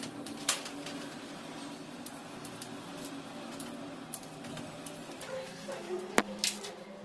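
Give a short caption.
Underfloor-heating pipe being handled and laid over reflective foil film: scattered sharp clicks and crinkles over a steady low hum.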